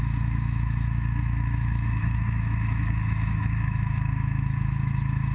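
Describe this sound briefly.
Motorcycle engine running steadily at cruising speed, its note drifting only a little in pitch, with wind and road noise.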